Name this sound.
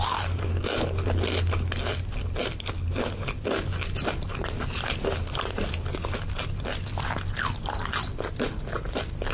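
eating crunchy food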